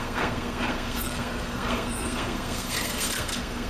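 Ford 5.8 L (351) V8 running steadily at idle, with a light tick about twice a second and a few metallic clinks about two and a half seconds in.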